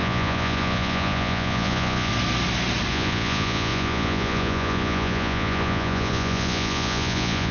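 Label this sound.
machinery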